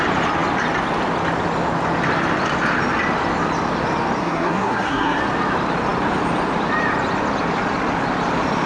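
Outdoor park ambience: a steady low background hum, with a short loud bird call right at the start and a few more short calls around two and a half seconds in.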